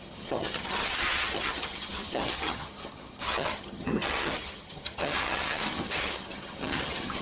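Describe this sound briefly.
Strips of paper tape rustling and crumpling in a series of short bursts as they are scooped up by hand.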